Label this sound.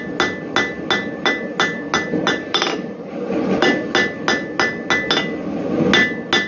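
hammer on anvil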